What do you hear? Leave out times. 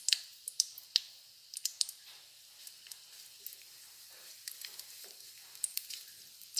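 Pork cracklings and lard sizzling and popping in a steel frying pan as the fat melts.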